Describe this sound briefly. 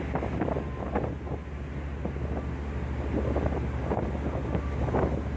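Wind rushing over the microphone on an open boat deck, over the steady low drone of a river tour boat's engine.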